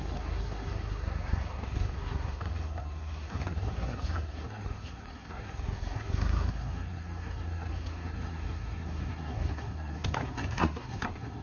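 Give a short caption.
Powertrac Euro 50 tractor's diesel engine running steadily under load while driving a rear-mounted rotavator through dry soil, with scattered knocks over the engine.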